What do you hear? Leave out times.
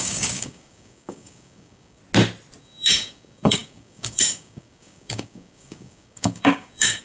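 Small plastic spray bottles being handled and set down: scattered sharp clicks and taps as they knock against each other and the plastic-covered tabletop.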